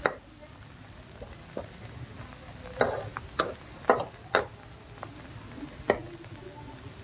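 A metal ladle stirring paste frying in a metal wok, scraping and clinking against the pan in irregular sharp knocks, most of them near the middle, over a light sizzle.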